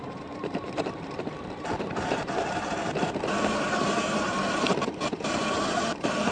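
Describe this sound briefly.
Sur Ron X electric dirt bike under way.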